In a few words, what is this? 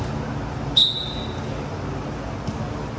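ball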